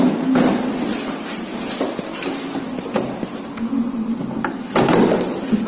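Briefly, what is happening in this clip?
Footsteps going down a stairwell.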